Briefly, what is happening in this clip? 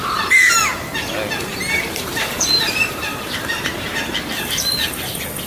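A flock of black-headed gulls calling with short, harsh, falling cries.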